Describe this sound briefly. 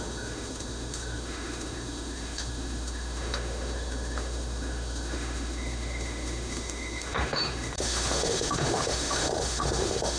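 Chopped onions sizzling in a pot.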